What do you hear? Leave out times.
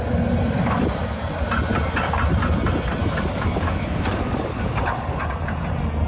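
XCMG 210 excavator's diesel engine running under load as the hydraulic boom and bucket swing and dig into dirt, with a few sharp clanks from the bucket and linkage.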